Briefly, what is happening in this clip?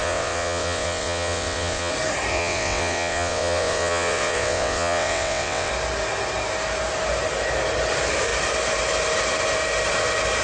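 Hair dryer running continuously with a steady whine, blowing wet acrylic paint outward across a canvas in a Dutch pour.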